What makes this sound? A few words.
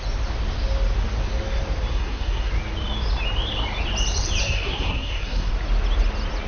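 river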